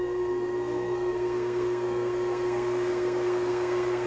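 Treadmill DC motor on a metal lathe, fed by an SCR speed controller, running at low spindle speed with a steady electrical hum and whine over a light hiss. The fine speed knob is raising it from about 60 to nearly 300 rpm, but the hum holds the same pitch.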